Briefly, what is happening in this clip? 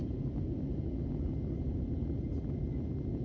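Steady cabin noise of an Airbus A321neo in flight: a low rumble of the engines and the airflow, heard from a window seat over the wing.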